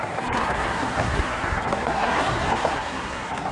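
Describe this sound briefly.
Wind buffeting an action camera's microphone, a steady rush with a fluttering low rumble, with a few faint ticks.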